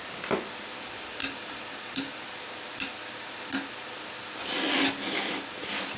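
Handling noise: five sharp clicks and taps of hard plastic and metal parts, each under a second apart, then a couple of seconds of rustling as bundled power-supply cables are moved.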